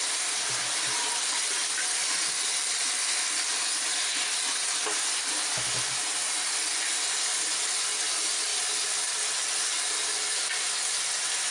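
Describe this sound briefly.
Tap water running steadily from a bathroom sink faucet into the basin as a kitten is rinsed under the stream, with a few brief faint knocks and splashes.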